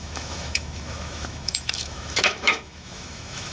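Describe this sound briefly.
Hands working a rubber fuel line and its fittings on a small engine.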